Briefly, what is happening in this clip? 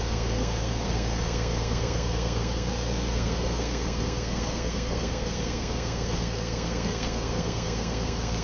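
Truck engine running as the truck drives slowly, heard from inside the cab, over a steady hiss.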